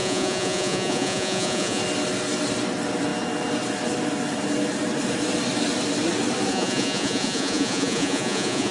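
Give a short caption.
CNC foam-cutting table running, its knife head cutting through a thick foam sheet: a steady whirring hiss with a few faint steady tones.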